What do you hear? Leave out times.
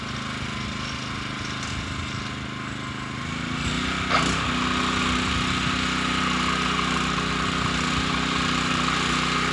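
Walk-behind tractor engine running steadily while ploughing.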